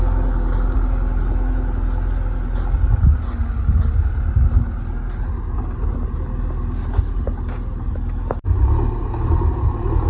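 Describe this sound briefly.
JCB 3DX backhoe loader's diesel engine running as the machine works.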